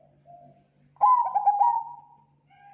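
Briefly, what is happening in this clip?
Zebra dove (perkutut) cooing.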